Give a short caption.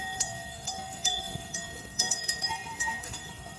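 Bells worn by a grazing flock of sheep clanking irregularly as the animals move.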